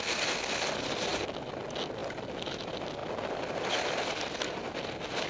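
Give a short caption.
Mountain bike rolling fast down a rocky trail: tyres crunching over loose stones and gravel with frequent knocks and rattles from the bike, under steady wind buffeting the bike-mounted camera's microphone.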